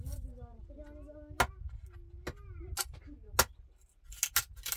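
A small hatchet chopping into the end of a wooden plank, trimming it. The sharp strikes come at uneven intervals, a few single blows and then several in quick succession near the end.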